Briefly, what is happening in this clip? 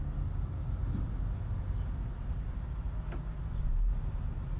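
Diesel engine of a semi tractor pulling a curtainside B-train double trailer, running with a steady low rumble as the rig moves off.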